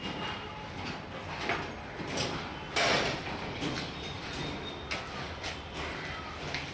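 Construction-site noise: a steady low rumble with scattered knocks, and one loud clatter about two and a half seconds in.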